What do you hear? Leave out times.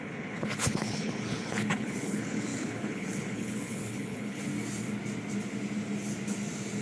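Automatic tunnel car wash heard from inside the car: a steady machine hum and water spray on the car.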